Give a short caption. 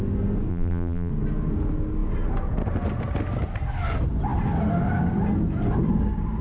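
Subaru BRZ's 2.0-litre flat-four engine revving up and down under hard throttle while drifting.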